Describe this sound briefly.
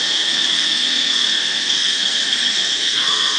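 A steady, high-pitched insect chorus drones without a break, holding one even pitch throughout.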